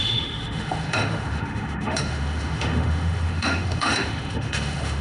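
A steel ladle clinking against the pan and a glass bowl as kheer is served: about six separate clinks, the loudest about four seconds in, with a brief metallic ring at the very start.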